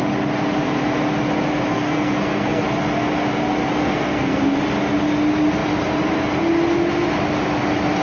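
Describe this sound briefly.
MTR Island Line M-Train running underground, with steady rail and running noise and a constant humming tone from the traction equipment.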